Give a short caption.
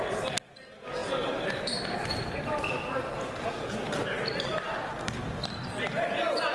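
Basketball bouncing on a hardwood gym floor during play, with voices of players and spectators calling out throughout.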